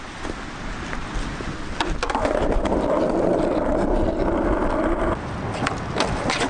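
Skateboard rolling over asphalt, its wheels giving a steady rumble for about three seconds, with sharp clacks of the board hitting the ground near the start of the ride and again near the end.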